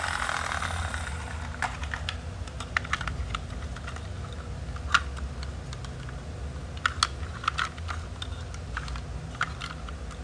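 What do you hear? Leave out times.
Hands handling a plastic toy excavator: scattered sharp clicks and clacks of hard plastic parts, some in quick clusters.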